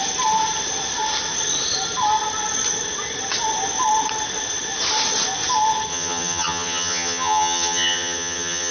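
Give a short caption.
Forest ambience.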